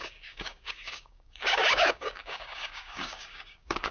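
Zipper of a small soft case being pulled open in short scratchy strokes, with a longer stroke about two seconds in and a couple of sharp clicks near the end.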